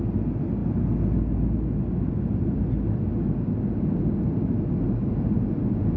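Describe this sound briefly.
Steady cabin noise of a Boeing 737-700 in flight, heard from a window seat over the wing: the constant rush of the CFM56 jet engines and airflow.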